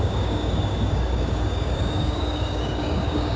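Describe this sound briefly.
Echigo Tokimeki Railway ET122 diesel railcar pulling into the platform and braking, its engine and wheels rumbling under high, wavering squeals from the wheels and brakes. The noise builds.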